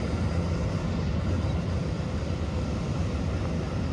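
Jet airliner in flight heard from inside the cabin: the turbofan engines and airflow make a steady low rumble, with a faint steady tone above it.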